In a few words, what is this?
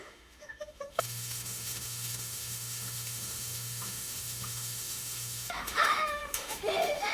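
water tap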